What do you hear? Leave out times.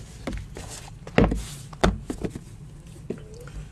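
Cardboard trading-card box being handled and opened by hand: scattered knocks, scrapes and rustles of card packaging.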